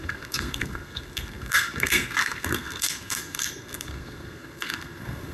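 Boiled crawfish shell cracking and crackling as the crawfish is twisted and pulled apart by hand: a run of sharp cracks, loudest about two seconds in, with a few more around three seconds.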